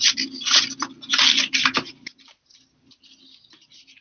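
Folded paper strips rustling and crinkling as they are handled and pulled out into an accordion, in several short rustles that stop about two seconds in.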